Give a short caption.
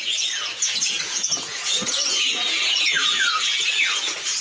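Many caged songbirds chirping and twittering at once, a dense chorus of high chirps and downward-sliding whistles that never lets up, with some rustling and knocks from cardboard boxes and paper bags being handled.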